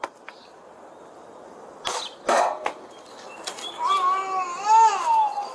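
A digging tool striking hard garden soil: two sharp thuds about two and two and a half seconds in, then a lighter knock. Near the end an animal gives high calls that rise and fall in pitch.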